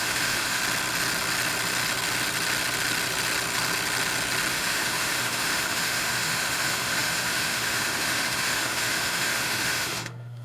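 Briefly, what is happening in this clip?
ROYAL industrial sewing machine doing free-motion embroidery. Its motor hums steadily.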